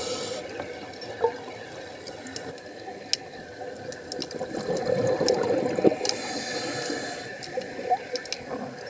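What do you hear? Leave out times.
Scuba diver breathing through a regulator underwater.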